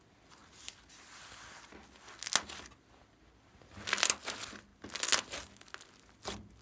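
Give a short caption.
Glossy slime mixed with foam beads, glitter and crunchy pieces being kneaded and stretched by hand: irregular squishing and crackling with small pops.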